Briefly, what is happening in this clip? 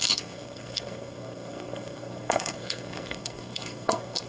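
Small parts of a die-cast model car being handled, with scattered clicks and taps.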